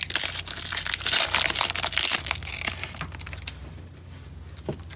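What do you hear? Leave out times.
Foil wrapper of a trading card pack being torn open and crinkled by hand, in two spells of crinkling with a quieter pause between them.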